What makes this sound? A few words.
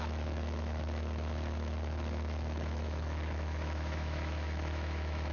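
boat engine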